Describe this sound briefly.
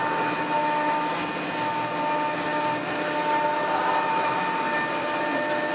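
Stone CNC router spindle running steadily with a whine of several steady tones as its tapered engraving bit cuts into a water-cooled marble slab, over a continuous hiss of cutting noise.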